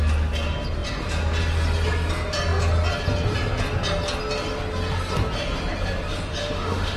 hill above Plaza el Descanso, Valparaíso - ambinence heard on hill above plaza
ambience on a small hill (called Pompeij) above Plaza el Descanso, gas truck, school (they've played a march in the yard), dogs, etc.
(Sony PCM D50, DPA4060)